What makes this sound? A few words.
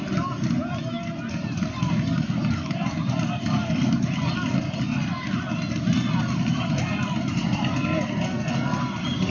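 siren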